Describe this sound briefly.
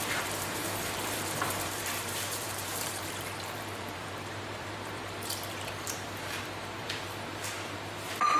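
Water being poured into a pan of beef simmering in coconut milk and curry paste, over a steady low hum.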